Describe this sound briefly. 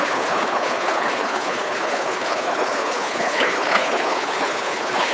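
Steady city street noise, an even rushing wash without clear tones.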